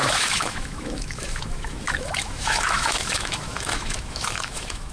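Hands groping and digging in wet mud and shallow muddy water: irregular squelches and sloshes, loudest at the start.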